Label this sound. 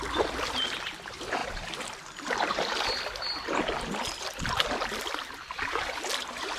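paddling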